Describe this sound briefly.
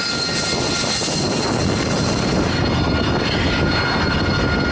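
AV-8B Harrier II jet noise across several cuts. First it is a distant, quieter jet sound.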